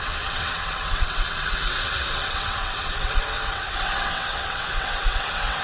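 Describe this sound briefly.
A small race minibike (punnvõrr) engine, heard from on board, revving up and down as the bike races through the turns. Wind buffets the microphone throughout.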